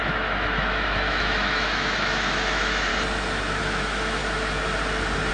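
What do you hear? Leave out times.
Electric overhead hoist of a boat launcher running steadily under pendant control, a steady hum under an even hiss.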